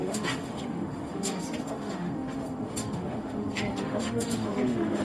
Centre Ville, Aix-en-Provence, Fr. - lunch murmur
murmur during lunch in a tent, rattling of a mobile heating
(Sony PCM D50)